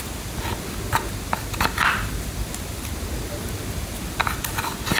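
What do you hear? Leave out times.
Plastic spatula scraping pressed eyeshadow out of a palette pan and crumbling it on a glass dish: dry scratching and crunchy clicks.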